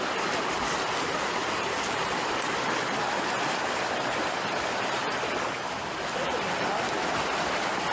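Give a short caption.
Steady rushing of fast-flowing river water.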